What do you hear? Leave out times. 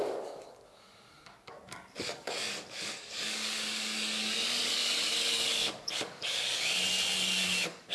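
Cordless drill-driver driving screws into the corner joint of a wooden door frame.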